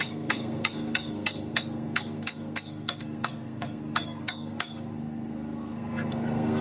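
Steady, evenly paced hammer blows on metal, about three to four a second, each with a short metallic ring. They stop about four and a half seconds in. Under them an engine hums steadily and grows louder near the end.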